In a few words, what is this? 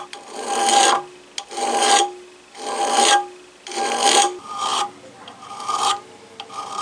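file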